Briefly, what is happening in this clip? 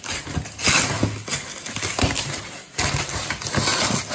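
Cardboard shipping box being torn open by hand: irregular ripping and crackling of cardboard.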